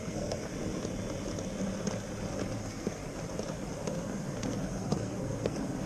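Minitrix V 160 N-scale model diesel locomotive and its freight wagons rolling past on the track: a steady rolling rumble with irregular sharp clicks of the wheels over the rail joints.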